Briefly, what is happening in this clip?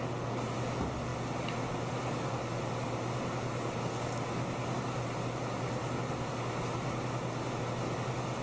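Steady drone of a ventilation fan running, a strong low hum under an even rushing noise.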